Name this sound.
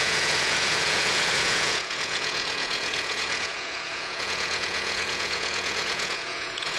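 milling machine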